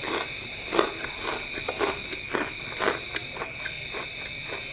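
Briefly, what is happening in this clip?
Close-up crunching of a krupuk cracker being chewed.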